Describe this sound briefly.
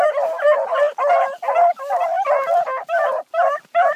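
A pack of four hounds giving tongue as they run a scent line: a continuous chorus of overlapping baying.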